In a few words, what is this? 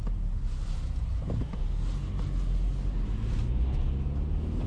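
car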